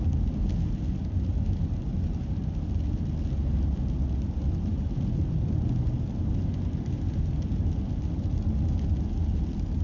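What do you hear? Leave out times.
Car driving on a highway: a steady low rumble of tyre and engine noise.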